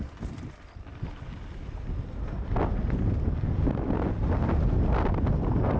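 Wind buffeting the microphone of a camera on a mountain bike riding dirt singletrack, under the rumble of the tyres and irregular clattering knocks from bumps in the trail. It eases for a second or so near the start, then grows busier with knocks from about two and a half seconds in.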